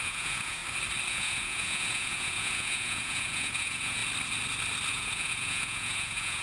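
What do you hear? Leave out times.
Motorcycle engine running steadily at highway cruising speed, mixed with wind and road noise, heard from a camera riding along on a moving motorcycle.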